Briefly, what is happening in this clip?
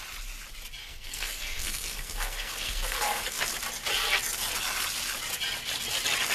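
Garden hose spraying water onto a minivan's body, a rushing hiss of spray with splashing that varies as the jet moves.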